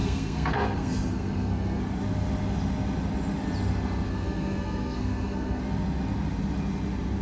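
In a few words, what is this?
excavator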